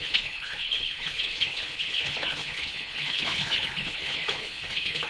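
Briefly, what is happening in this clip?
Young coturnix quail peeping continuously in a brooder, with scraping and rustling of bedding litter as it is scooped out.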